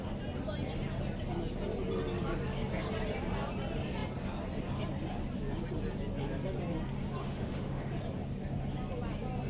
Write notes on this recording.
Aboard the P&O ferry Pride of Canterbury, leaving Calais en route to Dover. Captain speaking and safety annoucements. Zoom H3-VR, ambisonic recording converted to binaural, use headphones